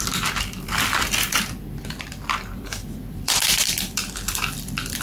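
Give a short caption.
Hands snapping and crumbling brittle soap pieces: an irregular run of dry crunches and crackles.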